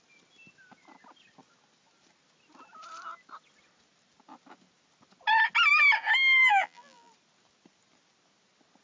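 A rooster crows once about five and a half seconds in: a high crow of a few quick broken notes ending on one held note that drops away at the end. Around it, faint pecking and soft sounds from hens feeding.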